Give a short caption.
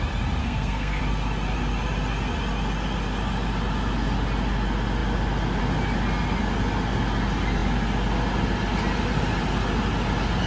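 South Western Railway Class 450 Desiro electric multiple unit departing past the platform, a steady run of traction motor hum and wheels on the rails as the coaches go by.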